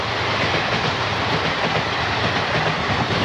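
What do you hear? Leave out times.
WDP4D diesel locomotive passing at speed, sounding its horn.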